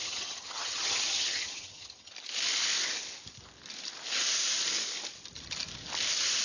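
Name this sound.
crunching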